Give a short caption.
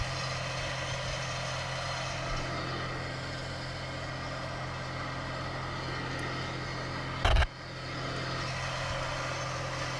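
An engine idling steadily.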